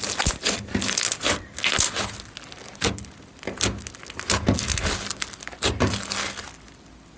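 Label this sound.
slime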